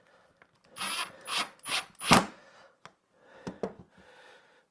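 Cordless impact driver, a Milwaukee Fuel, driving a screw into wood in four quick short bursts with a high motor whine, seating a toggle clamp onto a wooden base. A few light clicks follow.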